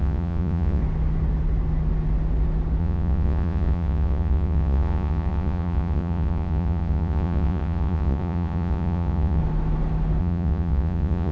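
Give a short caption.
Scania G500 truck's diesel engine running at steady revs in seventh gear, holding back a 56-tonne truck and dog on a steep descent without the foot brakes, over a steady low rumble of road and tyre noise. It carries a constant low hum.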